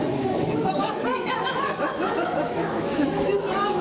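Chatter of many overlapping voices, with no single speaker standing out.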